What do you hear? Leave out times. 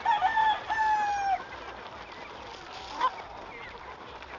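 A large flock of free-range native chickens clucking and calling.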